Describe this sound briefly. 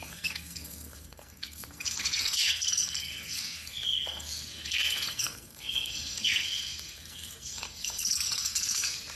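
Flock of budgerigars chirping and chattering together without pause, many short calls overlapping.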